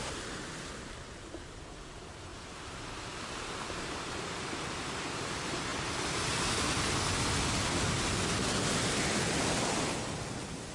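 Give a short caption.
Wind and waves at the shore.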